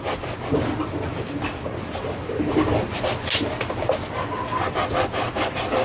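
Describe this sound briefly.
Small knife carving and scraping a groove into a round fishing float, in quick repeated rasping strokes.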